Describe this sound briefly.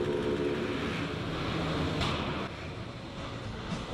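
Motorcycles riding in a group through a brick road tunnel, with the camera bike's Husqvarna 701 Supermoto single-cylinder engine running under throttle among the others.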